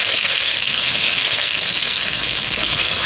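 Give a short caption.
Coated chicken pieces deep-frying in hot oil in a steel wok, a steady high sizzle, as a wire-mesh skimmer turns them in the oil.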